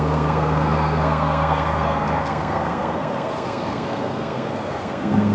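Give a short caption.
Boat engine droning steadily out of sight.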